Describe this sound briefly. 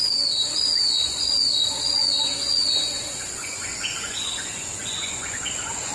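Forest ambience: a steady high-pitched insect drone.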